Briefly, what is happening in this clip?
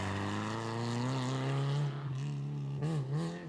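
Rally cars at full throttle on a gravel stage, their engine note climbing and dropping sharply with gear changes and braking.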